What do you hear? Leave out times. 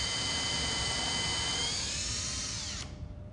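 Makita 18V cordless drill boring into a wooden workbench top.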